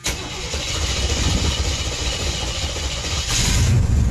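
1980 Chevy K10 pickup's engine starting from cold: the starter cranks for about three seconds, then the engine catches with a sudden louder surge and keeps running. The start is way better, a sign that the new fuel pump has cured the long cranking.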